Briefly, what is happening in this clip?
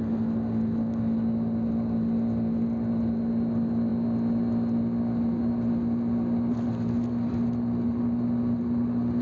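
Motorcycle engine running steadily at cruising speed, heard from the rider's seat: a steady drone that holds one pitch, with no gear changes.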